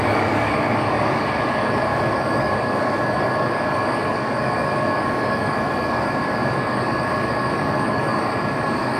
Stoppenberg, Essen, Deutschland - essen, zollverein, schacht XII, halle 8, sound installation
At Zeche Zollverein in Hall 8. The sound of a temporary sound installation by sound artist Christine Kubisch plus steps and voices of visitors during the opening. The title of the work is" Unter Grund". The sound room is composed out of recordings of the 1000 m underground constantly working water pump system underneath the mine areal.
The work has been presented during the festival"Now"
soundmap nrw - topographic field recordings, social ambiences and art places
Essen, Germany, November 2014